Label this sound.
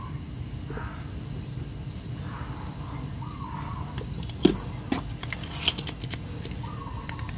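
tool handling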